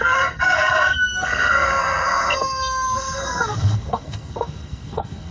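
A rooster crows once, a long call of about four seconds that ends on a falling note. Under it runs a steady series of short, soft, low clucks, about two a second.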